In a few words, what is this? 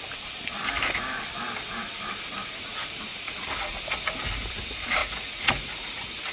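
bamboo poles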